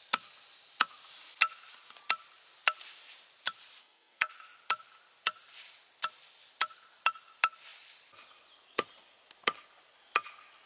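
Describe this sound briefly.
Dry straw being chopped with a blade.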